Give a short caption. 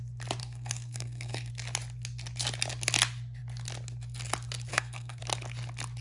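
Foil wrapper of a Pokémon Vivid Voltage booster pack being torn open and crinkled in the hands.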